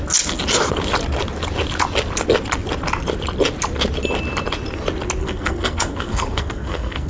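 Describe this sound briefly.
Close-miked eating sounds of a person eating pork curry and rice by hand: wet chewing, lip smacks and bites, with a few louder bites along the way.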